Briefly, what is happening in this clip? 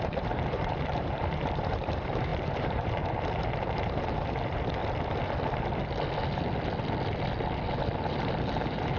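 Steady rushing wind noise on the microphone of a camera mounted on a moving road bicycle, a loud even low rumble that does not change.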